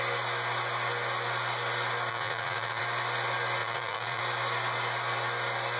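Steady machine noise from an automated laser marking system: an even whir of fans and air with a low hum underneath, unchanging throughout.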